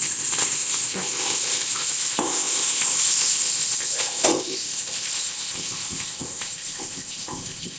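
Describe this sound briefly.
Stinging catfish (shing) frying in hot oil in a pan: a steady sizzle, with a few sharp knocks and scrapes of a spatula against the pan as the nearly done pieces are handled.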